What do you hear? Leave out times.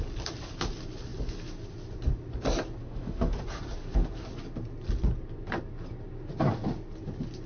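Handling a 2017 Panini Certified football card box: cardboard knocks and thuds as the box is opened and the stack of foil packs is lifted out and set down.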